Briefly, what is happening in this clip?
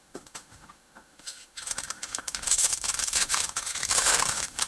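Foil wrapper of a hockey card pack being torn open and crinkled by hand.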